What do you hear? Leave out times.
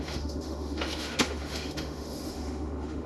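Paper rustling and sliding as the pages, flaps and tuck-in cards of a handmade paper journal are handled and flipped, with a few sharp taps over a steady low hum.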